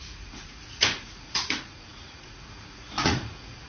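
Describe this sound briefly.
A handful of short, sharp knocks and clicks at irregular intervals, some in quick pairs, over a faint steady background.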